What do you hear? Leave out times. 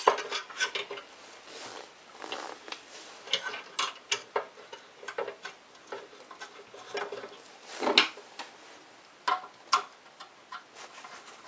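Metal clicks and clinks as the chrome sandwich toaster is screwed back together with a screwdriver.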